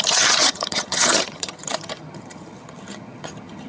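A foil trading-card pack wrapper being torn open by hand: a long loud rip in the first half second or so, a second shorter rip about a second in, then quieter handling with a few faint clicks.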